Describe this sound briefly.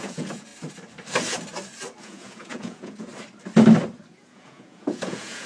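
Cardboard box and foam packing inserts being handled: irregular rubbing, scraping and knocking as the packing is worked out of a subwoofer box.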